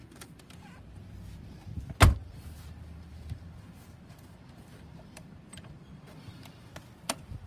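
Motorhome basement compartment door being unlatched and opened: one loud latch clunk a little over two seconds in, then a lighter click near the end, over a low steady hum.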